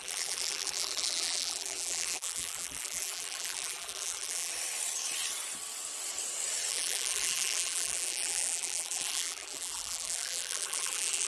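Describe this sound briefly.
Electric shearing clippers running with a steady motor hum, their blades buzzing as they cut through thick llama fleece; the cutting noise swells and eases with each pass.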